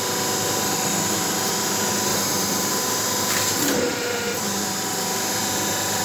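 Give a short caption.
Hydraulic power unit (electric motor and pump) of a semi-automatic hydraulic paper plate making machine running steadily with a hum.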